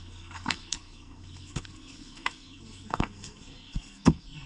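Irregular sharp knocks and taps, about eight in all, over a faint low hum; the loudest knock comes a little past four seconds in.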